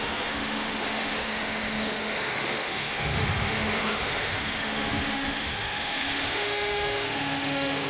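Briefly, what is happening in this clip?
Align T-Rex 500X electric RC helicopter flying fast passes: a steady motor and rotor whine whose tone sweeps up and down several times as it goes by.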